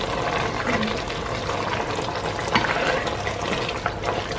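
Callaloo stew bubbling in a pot as a spoon stirs through the wet greens, with a few faint clicks of the spoon against the pot.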